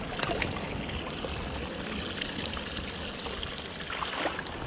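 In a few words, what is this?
river water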